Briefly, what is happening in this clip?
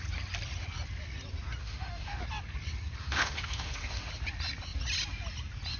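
Park waterfowl calling: ducks and other birds give short scattered calls.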